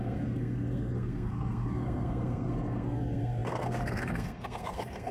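A steady low hum that stops about four and a half seconds in. Over the last two seconds come scraping and clicking handling sounds on wood at the workbench.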